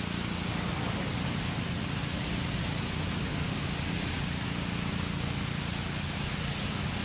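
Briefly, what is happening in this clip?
Gas pressure washer's engine running steadily while its high-pressure water jet hisses against a pickup truck's body panels.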